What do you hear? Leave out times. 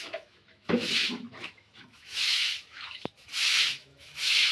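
Hand broom sweeping a damp concrete floor.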